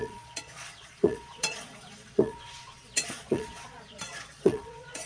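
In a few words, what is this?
stirring pan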